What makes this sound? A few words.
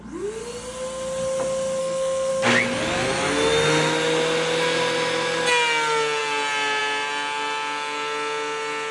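thickness planer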